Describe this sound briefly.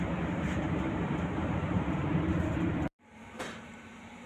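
Spray booth ventilation fans running: a loud, steady rush of air with a low hum.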